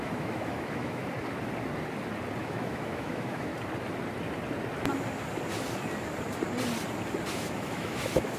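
Steady rushing noise of a combine harvester working a wheat field. About four and a half seconds in it breaks off with a click, and a run of short dry swishes follows: grain being tossed in hand-held winnowing trays.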